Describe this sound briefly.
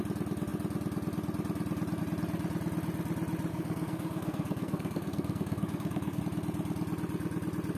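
Motoyama SPE 500 Gold Marine 500cc katinting engine running on an open straight exhaust pipe, at a steady idle.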